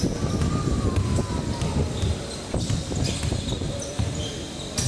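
Basketball dribbled on a hardwood gym floor, repeated bounces echoing in a large hall, with short high squeaks from sneakers on the court now and then.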